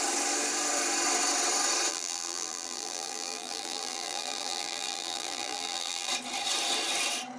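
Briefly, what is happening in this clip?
A turning tool cutting a spinning glued-up wood vase blank on a wood lathe, giving a continuous scraping hiss of shavings over the lathe motor's steady hum. Several brief gaps come where the tool comes off the wood.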